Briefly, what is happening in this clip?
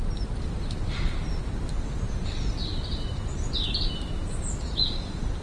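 Small songbirds chirping and twittering.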